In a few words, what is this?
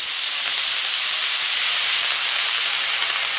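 rocket motor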